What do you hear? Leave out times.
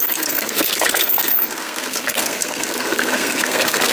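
Santa Cruz 5010 mountain bike rattling fast over rough trail.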